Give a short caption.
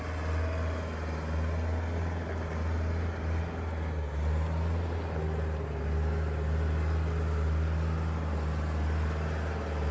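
Mercedes-Benz 608D motorhome's diesel engine running loudly at a steady speed under way.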